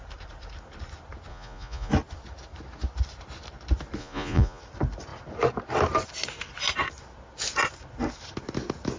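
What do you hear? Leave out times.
Irregular handling noises from gloved hands working a tape dispenser and dabbing it with an ink applicator: scattered taps, clicks and rubbing.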